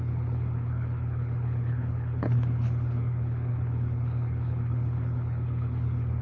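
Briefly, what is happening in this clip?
A steady, loud low hum runs unchanged throughout.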